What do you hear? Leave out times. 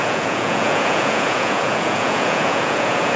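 Heavy rain pouring down in strong wind: a dense, even hiss of rainfall that swells slightly in loudness now and then.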